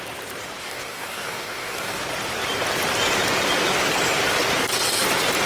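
Stream water flowing over rocks in a small riffle, growing louder from about two seconds in and then holding steady.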